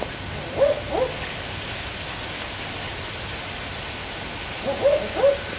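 Ninox hawk-owl giving two double hoots, a pair of short notes about a second in and another near the end, the second note of each pair a little lower.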